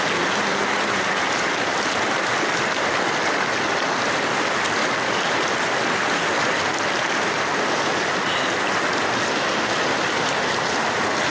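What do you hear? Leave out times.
Fast mountain river rushing over rocks: a loud, steady wash of white water.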